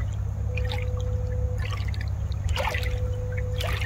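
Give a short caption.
Small waves lapping gently against a rocky lakeshore.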